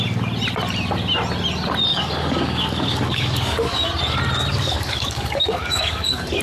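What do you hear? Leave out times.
A group of ducklings peeping.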